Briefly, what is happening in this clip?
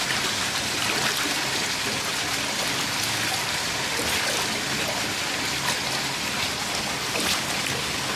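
Steady rushing water with splashing as Eurasian otters swim and tumble in a pool.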